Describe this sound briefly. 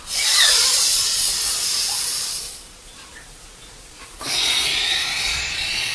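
A woman's slow, audible breaths during a cat-cow yoga stretch: two long, breathy breaths.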